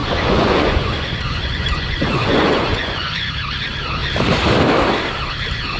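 Small waves washing onto the shore, swelling and falling back about every two seconds, over a steady low rumble of wind on the microphone.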